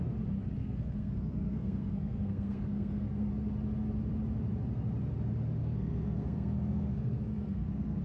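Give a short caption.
Solaris Urbino 18 III articulated bus heard from on board: the engine runs low and steady.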